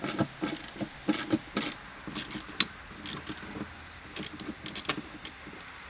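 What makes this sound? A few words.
hand tool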